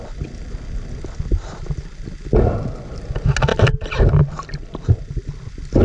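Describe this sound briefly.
Sounds aboard a small boat at sea: a steady low drone with irregular knocks and bumps and some water noise.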